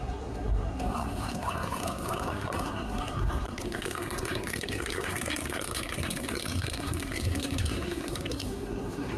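Liquid pouring and dripping, turning to a denser crackling hiss about four seconds in, over a faint steady hum.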